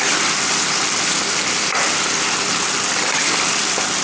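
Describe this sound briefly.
Minced beef, bell pepper and tomato sizzling in a frying pan, a steady hiss.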